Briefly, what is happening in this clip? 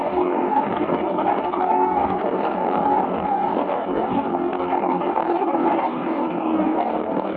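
Motorcycle engine running steadily at cruising speed, heard from on board a moving motorcycle, with a constant rush of noise under the hum.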